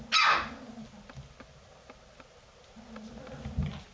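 Golden retriever puppies about three weeks old play-fighting: one short, sharp bark about a third of a second in, the loudest sound, with low puppy growls at the start and again near the end.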